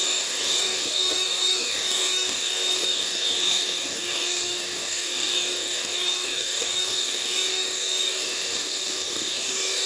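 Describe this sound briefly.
Electric hand mixer running at a steady speed, its beaters whipping cream and condensed milk in a metal bowl, with a steady motor whine.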